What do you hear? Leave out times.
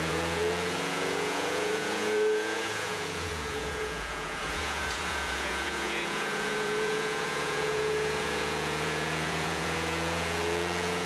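Supercharged Pontiac Solstice four-cylinder engine running on a chassis dyno, its revs stepping up and down through the gears.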